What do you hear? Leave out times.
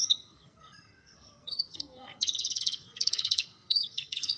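Domestic canary singing.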